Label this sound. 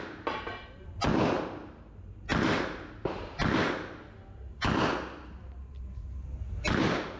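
pistol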